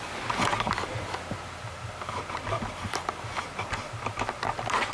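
Scattered light clicks and taps of a video camera being handled and tilted up, with a sharper click about five seconds in.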